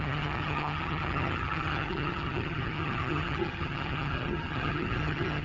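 Engine and road noise of a vehicle driving on a winding mountain road, heard from inside the cabin: a steady low drone.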